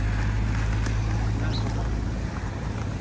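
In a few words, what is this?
engine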